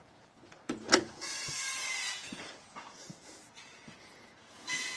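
A French door being handled and pulled shut: a sharp knock about a second in, then a rubbing scrape lasting about a second, and another scrape near the end.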